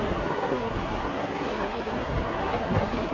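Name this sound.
river rapids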